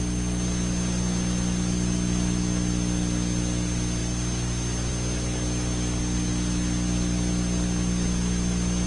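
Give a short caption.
Steady low electrical hum with a thin high whine and hiss, unchanging throughout: the noise floor of a silent film's transfer, with no other sound on the track.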